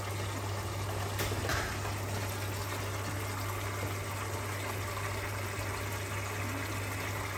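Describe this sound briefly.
Beef steaks simmering in sauce in a frying pan, a steady hissing sizzle with a low hum underneath. Chopsticks tap against the pan a few times.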